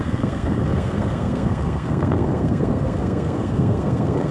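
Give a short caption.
Motorcycle engine running while riding over a rough dirt track, with wind buffeting the microphone.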